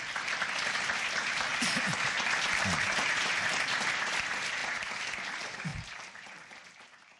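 Live audience applauding, fading out over the last two seconds.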